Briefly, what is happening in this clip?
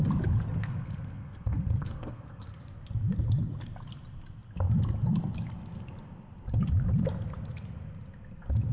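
Underwater noise picked up by a GoPro in its housing on a fishing rig at depth.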